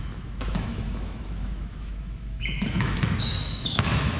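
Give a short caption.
Basketball game on an indoor court: the ball thudding repeatedly on the floor, with short high squeaks of sneakers on the court scattered between the bounces.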